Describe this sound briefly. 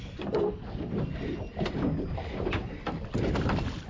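Wind buffeting the microphone and water around a small fishing boat, with a string of sharp knocks and clicks from fishing gear being handled.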